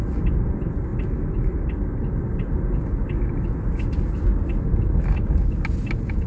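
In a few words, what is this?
car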